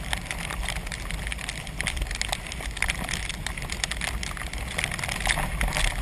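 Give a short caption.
Azub recumbent trike rolling along a wet, slushy road: a steady hiss of its tyres through the slush over a low rumble, with scattered small clicks.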